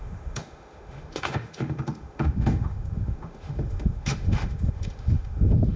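Quick-release bar clamps being unclamped from the aquarium glass and drill guide: a few separate sharp plastic-and-metal clicks and snaps. A low rumble comes in about two seconds in.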